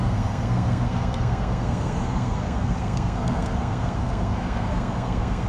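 Steady low rumble of city traffic noise, even throughout.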